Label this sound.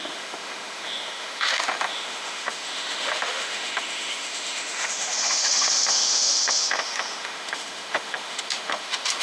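woodland ambience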